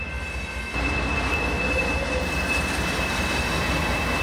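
Norfolk Southern GE C44-9W diesel locomotive passing close by with a freight train, its engine running steadily with rail and wheel noise. The sound gets suddenly louder about half a second in, with a thin steady high squeal over it.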